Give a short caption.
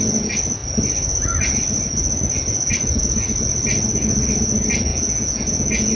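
Forest insects calling faintly.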